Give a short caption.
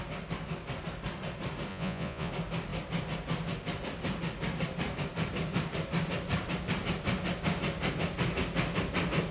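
NA class narrow-gauge steam locomotive chuffing in a rapid, even exhaust beat as it approaches, growing steadily louder.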